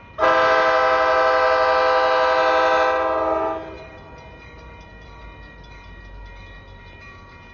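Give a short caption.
Approaching locomotive's air horn sounding five blasts: three long, one short and a final longer one, ending in the long-long-short-long grade-crossing signal.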